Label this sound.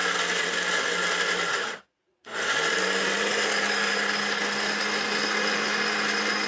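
mixer grinder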